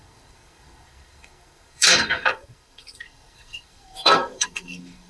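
Light sheet steel being handled: a short scrape about one and a half seconds in, then a scrape and a few small snipping clicks as hand tin snips start to bite into the panel about three and a half seconds in.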